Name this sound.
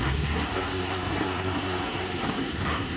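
dirt bike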